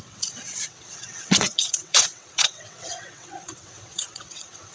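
Close-miked chewing of crispy fried chicken skin: soft mouth sounds with a few sharp crunches, the loudest about one and a half to two and a half seconds in.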